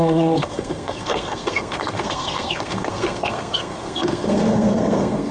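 Chicks cheeping in short high chirps among a hen's clucks and scratching clicks. A low drawn-out call at the start breaks off about half a second in.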